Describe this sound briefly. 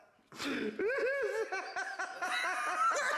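A man laughing helplessly. A laugh trails off.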